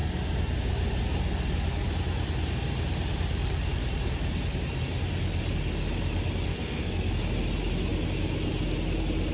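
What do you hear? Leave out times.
Semi-truck diesel engine running with a steady low rumble.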